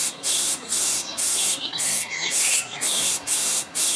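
Aerosol spray paint can hissing in short, repeated bursts with brief gaps, roughly two a second, as rusty engine brackets are recoated black.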